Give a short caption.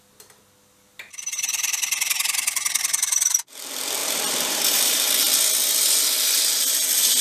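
Workshop metalworking.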